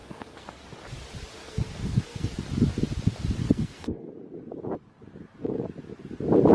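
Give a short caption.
Footsteps outdoors, heard as irregular low thuds.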